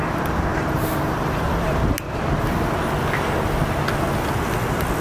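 A Nikon F6 film camera's back door snaps shut over a freshly loaded roll, one sharp click about two seconds in, over a steady low hum of distant traffic.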